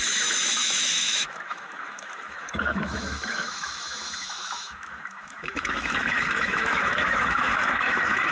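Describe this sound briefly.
Scuba diver breathing through a regulator underwater.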